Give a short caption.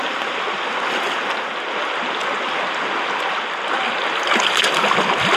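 Creek water running steadily close to the microphone.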